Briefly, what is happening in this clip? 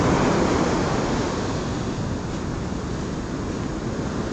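Surf breaking and washing up a sandy beach, with wind buffeting the microphone.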